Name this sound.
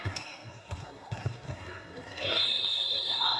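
referee whistle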